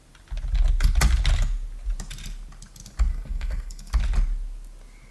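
Typing on a computer keyboard: a run of key clicks starting under half a second in, broken by a couple of short pauses, and stopping shortly before the end.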